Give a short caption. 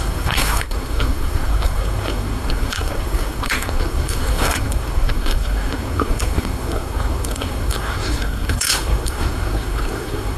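Close-miked chewing and biting of food, with crunchy bites and sharp clicks scattered through, over a faint steady hum.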